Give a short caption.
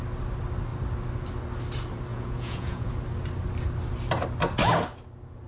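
Hand-tool clicks and knocks in a car's engine bay as a 10mm bolt is worked out of the plastic coolant overflow tank, over a steady low hum.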